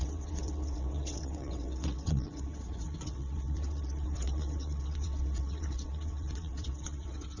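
Common marmoset giving a handful of short, very high-pitched squeaks, scattered through the stretch and bunched together about two to two and a half seconds in. A soft knock comes at about the same moment, over a faint steady low hum.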